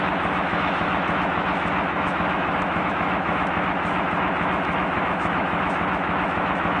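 Intro of a hardcore techno track: a dense, steady noise drone that cuts in suddenly, with a fast flutter in the low end and no beat yet.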